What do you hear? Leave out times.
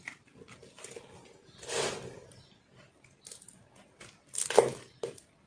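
Re-molded soap made of pressed soap crumbs being carved with a knife and crushed by hand: irregular crunches and scrapes, a dozen or so.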